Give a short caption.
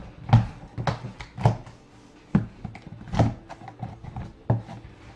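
A cardboard shipping box being opened by hand: a series of short, sharp scrapes and knocks of cardboard and tape.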